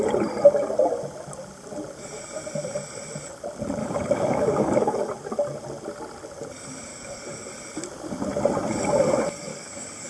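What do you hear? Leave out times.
Scuba diver breathing through a regulator underwater.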